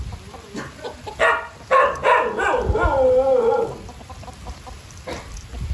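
Rooster crowing once, about a second in: a short opening note and then a long drawn-out call that slides down in pitch at its end.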